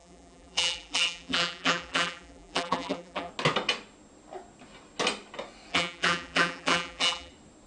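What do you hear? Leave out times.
Wooden spatula banged against a hard surface.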